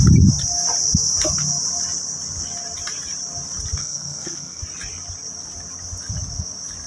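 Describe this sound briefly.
Steady high-pitched chorus of insects.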